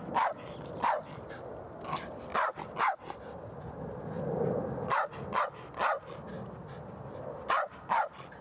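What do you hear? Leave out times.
Patterdale Terrier barking over and over for a tennis ball to be thrown. The barks are short and sharp and come in runs of two to five, with pauses between.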